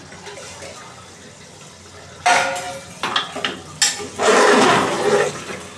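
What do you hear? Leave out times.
A metal ladle scrapes and knocks against an aluminium pressure cooker while stirring mutton curry, in irregular clattering strokes, after the cooker lid clanks as it is lifted off.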